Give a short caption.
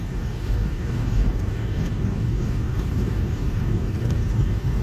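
Car cabin noise while driving at a steady speed: a steady low rumble of engine and tyres on the road, heard from inside the car.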